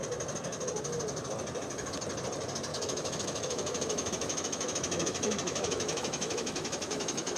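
Gauge 1 model train running along garden track with a rapid, even clicking rhythm, growing louder as it comes past.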